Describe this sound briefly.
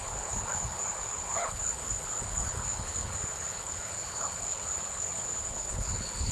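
Steady high-pitched drone of insects in the field.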